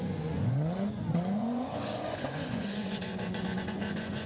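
Race car engines revving on a snow-covered track: the engine note climbs in quick rising sweeps as a car accelerates out of a slide, then holds at a steady pitch.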